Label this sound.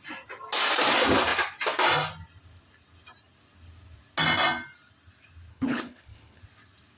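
cookware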